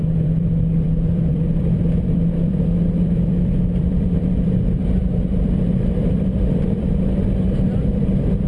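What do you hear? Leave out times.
Engine of an Opel Coupe Turbo, a turbocharged four-cylinder, heard from inside the cabin, running hard under load at a steady high pitch over wind and tyre noise.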